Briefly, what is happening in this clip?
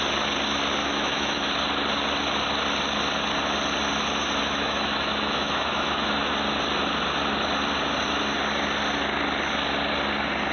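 AgustaWestland AW109SP helicopter running on the pad with its main rotor turning: the loud, steady sound of its twin turboshaft engines and rotor, with a high whine above a steady low drone.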